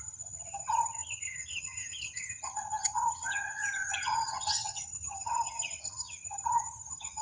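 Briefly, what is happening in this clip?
Several birds calling: a busy run of short chirps and whistled notes, some sliding up or down in pitch, over a steady high-pitched whine.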